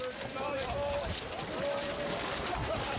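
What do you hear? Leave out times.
Oppsang, the traditional launching chant for a fembøring: a lead voice calls in a string of long, steady held notes with short breaks while the crew heaves the big wooden boat toward the sea.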